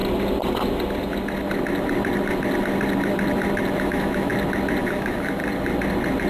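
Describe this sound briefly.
Small low-temperature-difference Stirling engine from a Gakken Otona no Kagaku kit, running on a cup of hot water, its mechanism ticking faintly, quickly and evenly.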